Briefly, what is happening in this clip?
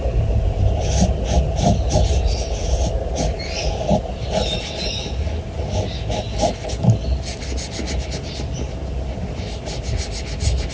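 Marker pen scratching and rubbing on paper in quick back-and-forth colouring strokes, faint, with a few louder knocks.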